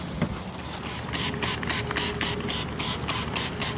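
A microfiber wash mitt rubbing over wet car paint: a quick run of short scratchy strokes, about six a second, starting a little over a second in.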